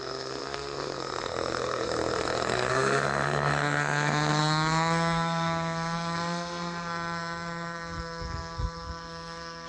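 Model-aircraft NGH GT9 Pro 9cc single-cylinder two-stroke gasoline engine turning an APC propeller in flight. It grows louder to a peak about three and a half seconds in as the plane passes, then fades.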